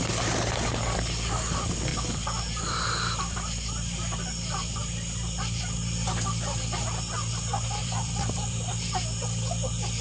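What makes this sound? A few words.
footsteps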